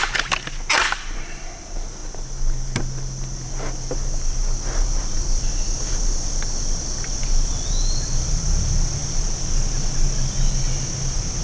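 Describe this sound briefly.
Benjamin 392S .22 multi-pump pneumatic air rifle being pumped.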